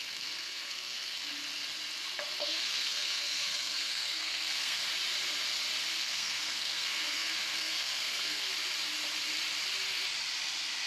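Yogurt-marinated chicken tikka pieces sizzling on a hot nonstick tawa as they are laid on one by one; the sizzle grows louder about two and a half seconds in as more pieces go down, then holds steady.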